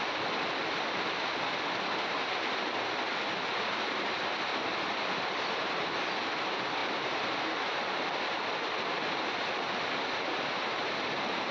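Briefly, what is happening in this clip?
Steady rain falling on coconut palms and dense trees, an even, unbroken hiss of rainfall.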